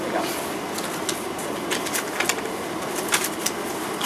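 Steady background noise in a small shop with scattered short clicks and rustles, as of handling things at the counter and shelves.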